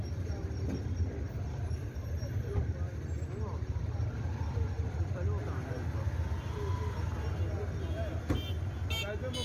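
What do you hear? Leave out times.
Dense street traffic heard from a motorcycle creeping through a jam, with a steady low engine and road rumble.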